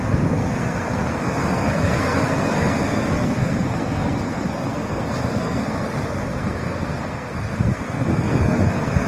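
Small sea waves breaking and washing up the beach: a steady surf wash that swells about one and a half seconds in and again near the end. Wind buffets the microphone with a gusty low rumble.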